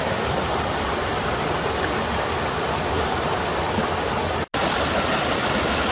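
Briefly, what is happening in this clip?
Steady whir and rushing air of a DJI FPV drone's propellers in flight.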